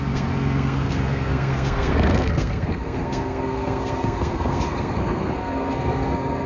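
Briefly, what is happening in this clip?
A classic Nissan Skyline 'Hakosuka' cruising on the road.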